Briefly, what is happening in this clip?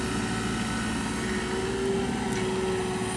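Kubota U-30 mini excavator's diesel engine running steadily while the boom, arm and bucket are worked, with a whine that comes and goes as the controls are moved.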